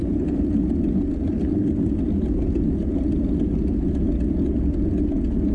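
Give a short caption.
Steady low rush of wind buffeting the microphone, mixed with tyre and road noise from a bicycle being ridden along pavement.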